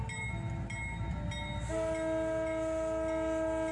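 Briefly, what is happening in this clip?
Norfolk Southern freight train's diesel locomotives running past with the lead unit's multi-note air horn sounding.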